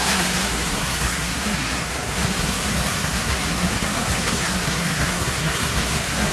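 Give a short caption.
Steady rush of floodwater churned up by a vehicle's tyres as it drives through a flooded road, heard from inside the cabin over a low engine rumble.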